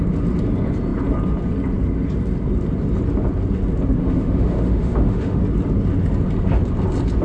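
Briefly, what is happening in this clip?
LMS Black 5 4-6-0 steam locomotive moving slowly tender-first along the shed road: a steady rumble of wheels on rail and running gear that grows louder as it comes closer.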